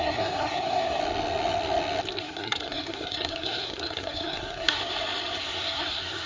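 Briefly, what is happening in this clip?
Bicycle being ridden: a steady hum with many small rattles and clicks.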